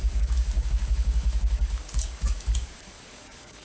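Rapid computer keyboard keystrokes, dull low clicks in a quick run for about two seconds, then a few more, stopping about three seconds in.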